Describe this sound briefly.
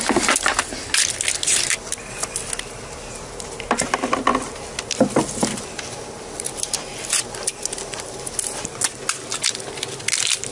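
Dry papery garlic skins crackling and rustling as cloves are peeled by hand, with a few sharper clicks from a small knife trimming a clove.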